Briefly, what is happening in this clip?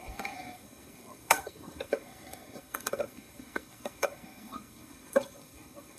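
Light, irregular clicks and taps of long metal tweezers and a clear plastic enclosure being handled, about a dozen in all.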